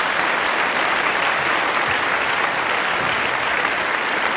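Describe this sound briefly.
Applause.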